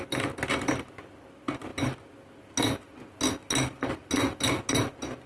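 A spoon stirring thick Oreo biscuit batter in a glass bowl, scraping and knocking against the glass in repeated strokes, with a short pause about half a second in, then about two to three strokes a second.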